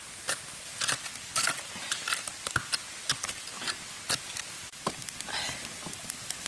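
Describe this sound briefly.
Knife blade scraping bamboo in quick, irregular strokes, shaving off fine fibres, with scratchy clicks throughout.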